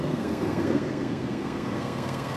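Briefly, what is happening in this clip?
City street traffic noise.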